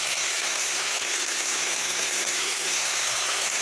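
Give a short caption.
Model trains running on the layout track: a steady rattling clatter of wheels on rail with a faint motor whine.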